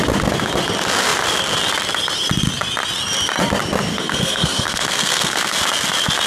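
Aerial fireworks going off in a dense run of rapid crackling pops. Heavier booms land just after the start and again about two and a half seconds in.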